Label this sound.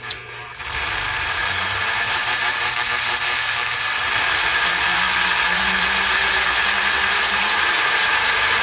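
model train motor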